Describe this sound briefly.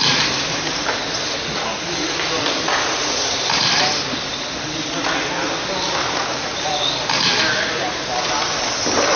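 1/12-scale electric RC race cars running laps on an indoor track: a steady hiss with a few sharp clicks.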